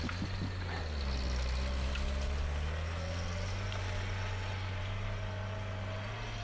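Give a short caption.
Small off-road 4x4's engine running under load as it pushes through deep snow.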